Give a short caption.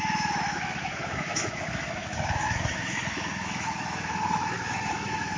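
Small garden tractor engine running steadily while towing another garden tractor on a strap over gravel.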